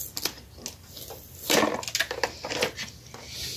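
Clear plastic clamshell packaging crackling and clicking as it is handled and opened. There is one sharp crack about one and a half seconds in and a run of smaller clicks after it.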